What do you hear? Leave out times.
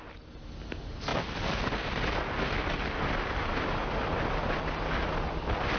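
Wind buffeting the microphone of a moving motorcycle, over the engine running and tyre noise.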